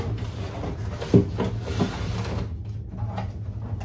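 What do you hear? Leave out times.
Packing tape on a cardboard box being slit with a small blade.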